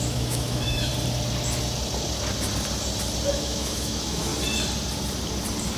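A small boat's motor running steadily at low speed, its hum changing about one and a half seconds in, with a bird chirping briefly a few times.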